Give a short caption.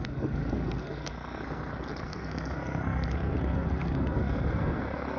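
A 110cc dirt bike engine running while being ridden, heard close up from the rider's chest. It revs up repeatedly.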